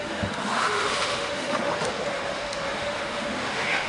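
Water splashing and sloshing at the edge of an orca pool, loudest about a second in and again near the end, over a faint steady hum.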